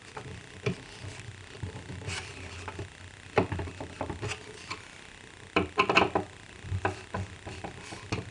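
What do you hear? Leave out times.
Scattered light knocks, taps and clicks of hand work on a wooden cabinet door.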